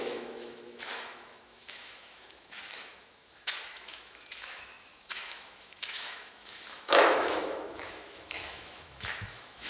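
Footsteps on a gritty, debris-strewn floor in an empty brick-vaulted room, echoing, about one step a second, with one louder thump about seven seconds in.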